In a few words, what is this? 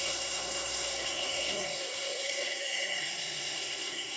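electric motor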